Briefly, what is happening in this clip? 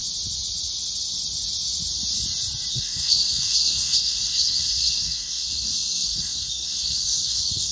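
Cicada singing.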